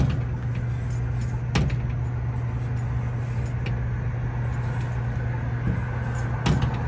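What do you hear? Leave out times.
Urban street ambience.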